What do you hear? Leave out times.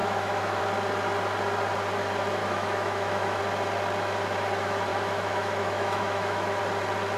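Metal-turning lathe running while a carbide-tipped tool faces a steel flywheel blank: a steady motor hum with a whine of several held tones.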